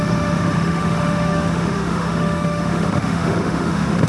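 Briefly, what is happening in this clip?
Motorcycle engine running steadily at highway cruising speed, a constant low drone, with wind rushing over the microphone.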